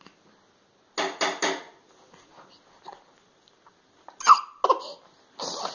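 Short playful vocal sounds: three quick breathy huffs a bit over half a second in, then a brief high squeal and a few more breathy bursts near the end.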